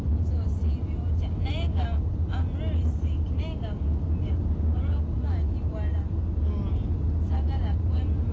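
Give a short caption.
A woman talking inside a car, over a loud, steady low rumble of road and engine noise in the cabin.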